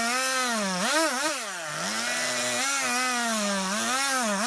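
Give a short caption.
Chainsaw carving into a large wooden log, its engine pitch rising and falling again and again as it cuts.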